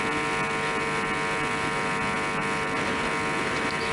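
A steady electrical buzz at an even level, such as a telephone-line tone heard over the call-in audio feed, starting just as speech stops.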